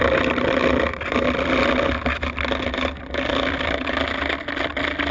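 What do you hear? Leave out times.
Sea water heard through a submerged camera housing.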